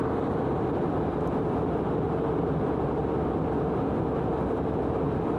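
Airliner cabin noise in flight, heard inside the cabin: a steady rush of engine and airflow noise with a constant hum running through it.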